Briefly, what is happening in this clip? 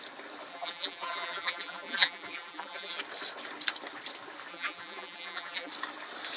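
Cooking sounds: many scattered clicks and knocks, like pots and utensils being handled, with a few short splashes of water.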